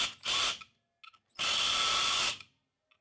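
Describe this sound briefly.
Black & Decker 12V cordless impact driver driving screws into a wooden board in about seven short bursts, the tool running on its rebuilt lithium battery pack.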